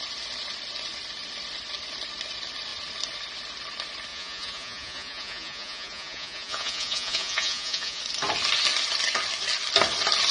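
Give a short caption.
Sliced onions frying in hot olive oil in a stainless steel saucepan, a steady sizzling hiss.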